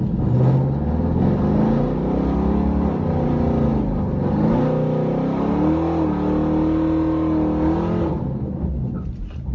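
Car engine heard from inside the cabin, revved up while the car sits still: the pitch climbs, dips, climbs again, then holds at a steady high rev for about two seconds before dropping off about eight seconds in.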